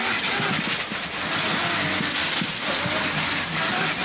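Mitsubishi Lancer Evolution X rally car's turbocharged four-cylinder engine heard muffled from inside the cabin, running at fairly low revs with a faint wavering whine, and a few sharp knocks.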